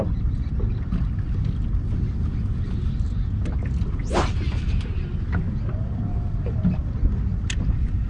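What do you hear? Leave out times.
Steady low wind rumble on the microphone and water around a small boat.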